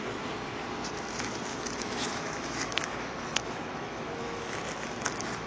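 Steady hiss of room background noise, with a few sharp light clicks and rustles scattered through the middle and near the end.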